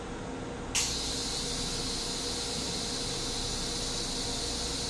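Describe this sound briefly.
Steady hiss and low hum of a Metro-North M7 railcar's ventilation and onboard equipment, heard inside its small restroom.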